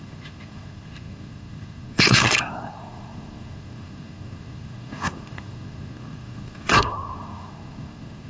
Sound effects > Other mechanisms, engines, machines
Glock17 Magazine
Insertion and removal of a Glock 17's magazine from its magazine well. GLOCK 17 MAGAZINE
Firearm, Pistol